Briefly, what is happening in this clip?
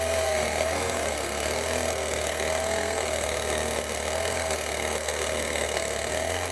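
Baumr-Ag SX72 two-stroke chainsaw cutting through a log at full throttle, its engine note steady under load.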